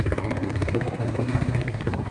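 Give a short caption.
Motorcycle engine running steadily under load as the bike climbs a hill road, heard from on the bike with a rapid, even firing beat.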